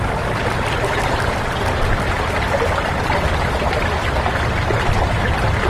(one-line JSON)
{"title": "neoscenes: Medano Creek after the flashflood", "date": "2011-08-25 14:54:00", "latitude": "37.80", "longitude": "-105.51", "altitude": "2568", "timezone": "America/Denver"}